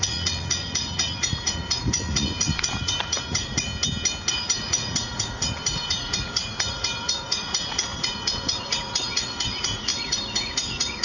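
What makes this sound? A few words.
crossing bell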